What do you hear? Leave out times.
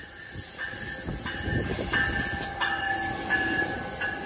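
NJ Transit locomotive-hauled commuter train approaching and passing.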